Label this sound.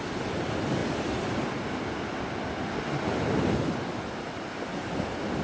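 ocean waves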